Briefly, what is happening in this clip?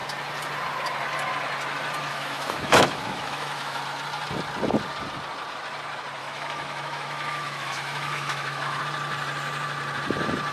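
Small petrol engine of a DFSK mini truck idling with a steady hum.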